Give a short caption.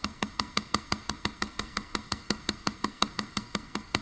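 Drawing pencil tapping dots onto paper while stippling.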